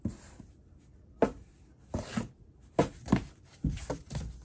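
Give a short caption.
A cat clawing and scrabbling at the inside of a cardboard box.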